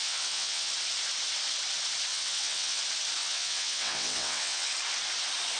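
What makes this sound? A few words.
water splashing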